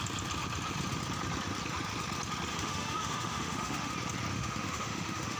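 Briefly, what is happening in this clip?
Single-cylinder diesel engine of a two-wheel tractor running steadily, chugging without a break.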